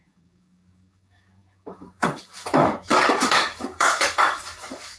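Craft paint bottles clattering and knocking against each other as someone rummages through them for colours. It is a dense run of clicks and knocks that starts about two seconds in and stops just before the end.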